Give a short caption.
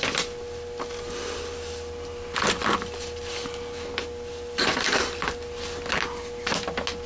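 JB Weld two-part epoxy being mixed on a small card: scattered short scrapes and taps, with a steady faint hum underneath.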